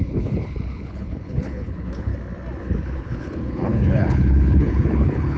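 Car engine drone from a turbocharged Acura RSX rolling slowly toward the listener, growing louder over the last two seconds.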